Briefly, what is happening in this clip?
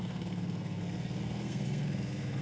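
Outboard motor of a small lagoon boat running steadily under way, a constant engine drone.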